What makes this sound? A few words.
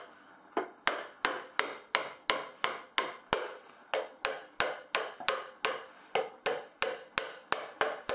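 hammer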